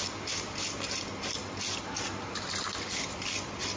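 Metal fish scaler scraping scales off a fish on a wooden chopping block: quick rasping strokes, about four a second.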